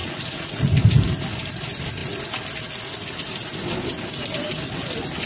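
Steady rain hiss with a dense patter of drops, and a brief low thump about a second in.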